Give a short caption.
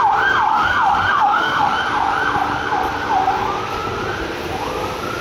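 Emergency vehicle siren in street traffic.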